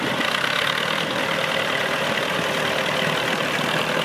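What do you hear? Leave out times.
Vintage tractor engines running at low, steady speed as several old tractors pass one after another. The first is a John Deere two-cylinder.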